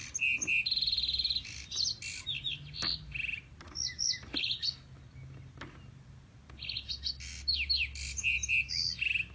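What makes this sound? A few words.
bird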